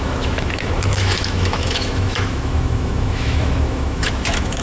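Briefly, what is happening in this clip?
Ratchet wrench clicking in two runs of quick clicks.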